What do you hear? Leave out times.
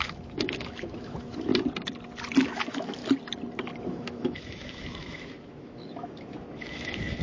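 Spinning reel cranked in short bursts during a jerk-and-reel retrieve.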